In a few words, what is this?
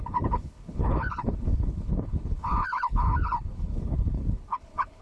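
goose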